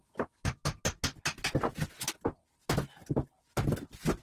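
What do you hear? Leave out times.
Axe chopping and splitting short logs into kindling.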